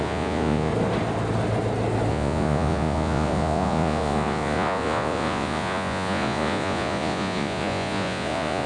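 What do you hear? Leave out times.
Industrial wood chipper with a 315 kW main motor running loud and steady while chipping logs: a low motor hum over dense crunching noise.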